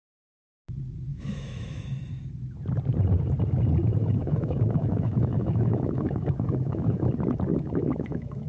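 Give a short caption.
A diver's breathing heard underwater.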